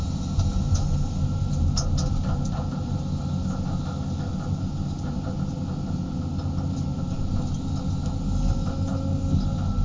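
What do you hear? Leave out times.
A 35-ton excavator heard from inside its cab.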